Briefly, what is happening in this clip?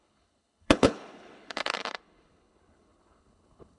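World Class "Say What???" consumer fireworks cake firing.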